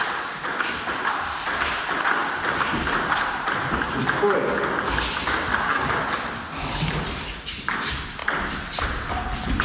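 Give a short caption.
Table tennis rallies: the celluloid/plastic ball clicking sharply off the bats and the table in quick back-and-forth strokes, with short breaks between points.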